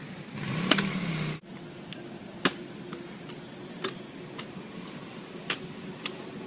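Stunt scooter tricks on pavement: a loud landing clack about half a second in, then wheels rolling with a steady hiss and a series of sharp clacks of the deck and wheels hitting the ground.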